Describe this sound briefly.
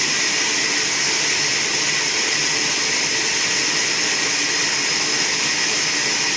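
Trolley band sawmill running steadily, its blade sawing lengthwise through a log on the rail carriage: an even, loud machine whine with a strong high hiss.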